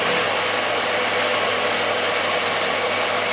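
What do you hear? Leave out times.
Motor-driven wood lathe running with a steady hum while a hand-held chisel cuts into the spinning wooden blank of a charpai leg.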